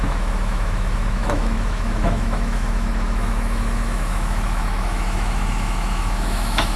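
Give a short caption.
JCB backhoe loader's diesel engine running steadily under load as the backhoe digs. A few sharp clanks from the steel bucket striking stones cut through it.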